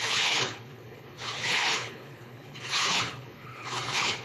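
Metal putty knife scraping across a rough cement wall as white putty is spread on it: four rasping strokes, a little over a second apart.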